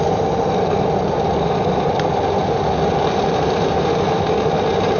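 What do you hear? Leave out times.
Shielded metal arc (stick) welding with an E6010 electrode, run at about 75 amps on an ESAB Renegade: a continuous crackling arc as the root pass is laid into 4-inch schedule 40 steel pipe.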